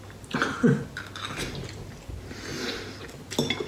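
Eating ramen noodles: slurping and chewing, with a few short clicks of the fork and spoon against the bowl.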